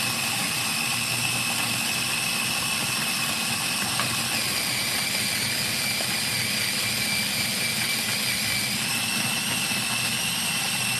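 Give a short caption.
Cuisinart mini food chopper running steadily, pureeing jerk marinade of garlic, onion and oil.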